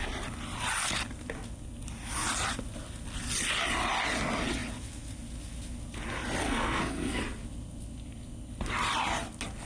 This is the lil' Wifey lathe & plastering the walls, or mixing creams, or ice skating...😁